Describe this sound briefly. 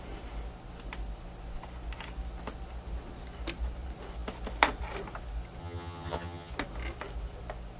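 Scattered light clicks and taps of audio cables and RCA plugs being handled at the back of a stereo amplifier, over a low steady hum.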